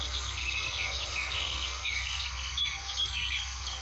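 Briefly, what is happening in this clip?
A flock of birds calling with many short, repeated chirps, agitated calls of birds mobbing a small drone.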